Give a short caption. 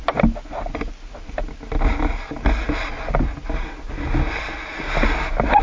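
A leaf-rake pool net on a telescopic pole being pushed through swimming-pool water: sloshing and splashing, with frequent knocks and clicks from the pole and net frame.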